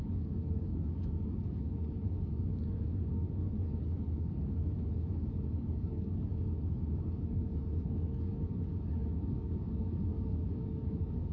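Cabin noise of an Airbus A320-232 on approach, heard from a seat over the wing: a steady low rumble of its IAE V2500 engines and of air rushing past the extended flaps, with a faint steady hum above it.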